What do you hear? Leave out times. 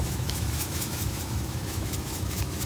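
Thin beef steaks sizzling on a wire grill over glowing charcoal: a dense scatter of small crackles over a steady low rumble.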